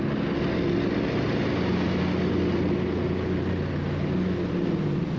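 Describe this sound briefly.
A motor cruiser's inboard engines running.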